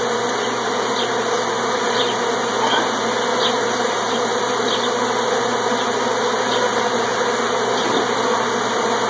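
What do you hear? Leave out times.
Many honeybees buzzing steadily around an opened hive.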